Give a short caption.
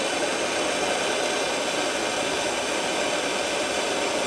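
Handheld gas torch flame burning steadily on an oxygen sensor's tip, heating the sensor to operating temperature so it reads despite its failed heater circuit.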